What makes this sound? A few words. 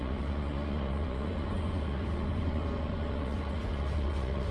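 machinery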